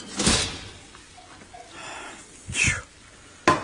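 Wall oven door shut with a thud about half a second in, followed by a softer knock near three seconds and a sharp click just before the end.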